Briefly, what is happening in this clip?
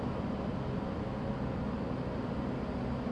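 Steady machinery hum with a low rumble and a few held tones, unchanging throughout.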